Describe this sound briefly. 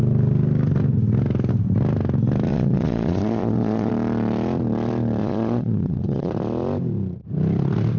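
The Power Wheels camper's 750cc engine running and being revved as it drives, its pitch rising and falling again and again.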